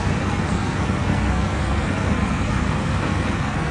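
Steady roar of airflow and engine noise inside a fighter jet's cockpit in high-altitude cruise, heaviest in the low end.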